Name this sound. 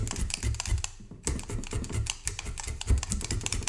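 felting needle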